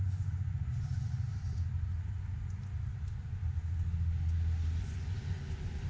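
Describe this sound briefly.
Steady low rumble of a vehicle engine idling, with no change in pitch.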